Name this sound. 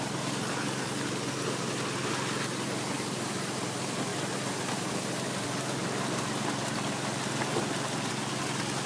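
sluice water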